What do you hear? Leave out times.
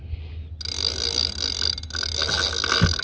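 Savage Gear SGS8 10000 spinning reel's drag running steadily as braid is pulled off the spool, over a low steady hum.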